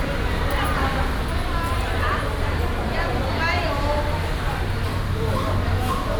苗北公有零售市場, 苗栗市 - Outside the market
Outside the market, Street vendors, Traffic sound
Miaoli City, Miaoli County, Taiwan, 18 January 2017